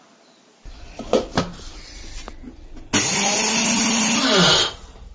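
Electric mixer grinder running in one short burst of under two seconds, its blades grinding whole ragi (finger millet) grain coarsely, then winding down with a falling pitch. A couple of light knocks come before it.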